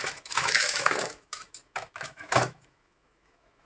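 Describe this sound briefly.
Handling noises of a laptop LCD panel being set back into a Lenovo IdeaPad 300's plastic display lid.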